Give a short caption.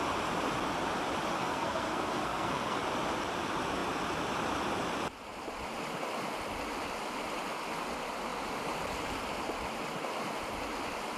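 River Esk in flood: brown floodwater rushing and churning in a steady noisy rush.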